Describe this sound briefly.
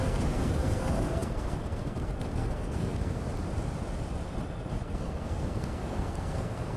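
Motorcycle riding along, its engine noise mixed with steady wind rush over the microphone.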